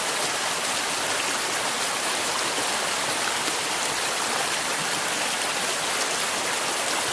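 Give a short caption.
Steady rush of a stream's running water, even throughout, with no bird calls.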